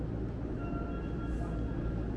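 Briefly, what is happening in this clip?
Tokyo Metro Ginza Line subway train at an underground platform, giving a steady, loud low rumble.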